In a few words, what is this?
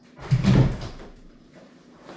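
dog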